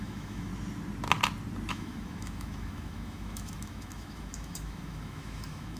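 Small sharp clicks of a hand tool against the LED fidget spinner's plastic parts and coin-cell battery as the battery is worked out: three clicks close together about a second in, then a few fainter ticks later, over a low steady background hum.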